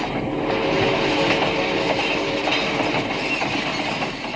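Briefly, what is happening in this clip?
A train rolling on rails, its wheels clicking over the rail joints.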